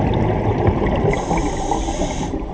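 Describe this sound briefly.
Scuba breathing heard underwater.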